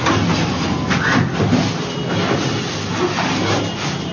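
Busy bakery workroom din: a steady rumbling background noise with scattered light clicks and knocks, and a faint thin whine in the second half.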